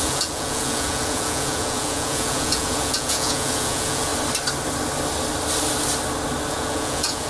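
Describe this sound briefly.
Shredded young papaya sizzling in a hot wok while a spatula stir-fries it, with frequent short scrapes and clicks of the spatula against the wok.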